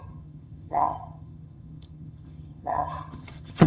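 A dog barking twice, short barks about two seconds apart, with a sharp thump just before the end.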